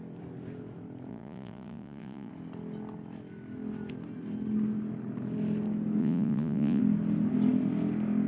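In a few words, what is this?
engine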